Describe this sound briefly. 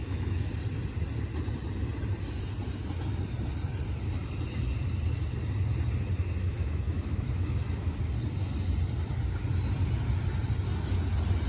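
Double-stack intermodal freight train's container well cars rolling past, a steady low rumble of wheels on the rails.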